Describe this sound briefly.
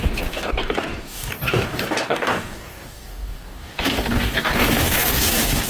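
Downhill mountain bikes ridden fast over dirt and roots: tyres crunching and skidding on loose soil, with the chain and frame rattling and knocking over bumps, and swells of rushing noise as riders pass close.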